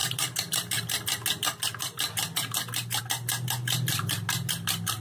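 A fork beating a raw egg in a glass bowl, tapping against the glass in quick, even clicks, about seven a second.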